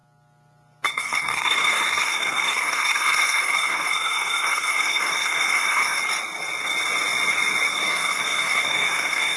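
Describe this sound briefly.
A long row of steel stage counterweights toppling one after another like dominoes.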